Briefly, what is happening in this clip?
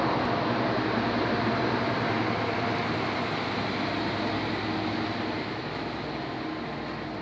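Heavy flatbed semi-trailer truck coming down a steep hill.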